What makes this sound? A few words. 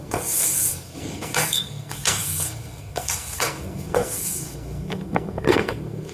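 floor squeegee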